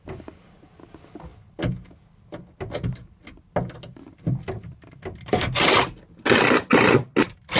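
Cordless impact driver on a screw in a wooden panel: scattered light knocks and clicks, then several loud short bursts of hammering in the last few seconds.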